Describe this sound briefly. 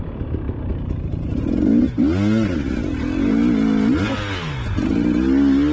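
Dirt bike engine under load on an off-road race course, its pitch swinging up and down a few times as the throttle is worked.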